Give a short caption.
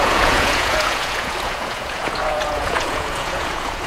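Seaside ambience: sea water washing against a rocky shore in a steady wash, with gusts of wind rumbling on the microphone now and then.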